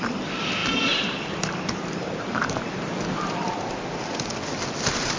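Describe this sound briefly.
A koala's claws scratching and clicking on eucalyptus bark as it climbs, many sharp irregular clicks.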